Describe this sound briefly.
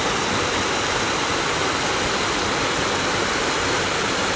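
Shallow mountain stream rushing over rocks and through small cascades, a steady, unbroken rush of water.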